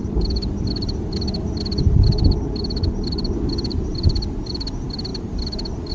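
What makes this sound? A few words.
cricket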